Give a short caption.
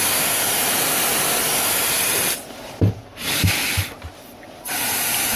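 Can of freeze spray hissing in bursts onto a shorted logic board, sprayed to frost it so the shorted chip shows itself.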